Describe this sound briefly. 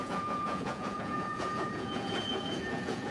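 Narrow-gauge steam train passing close by on curved track.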